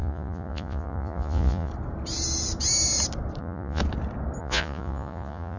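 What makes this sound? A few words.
bird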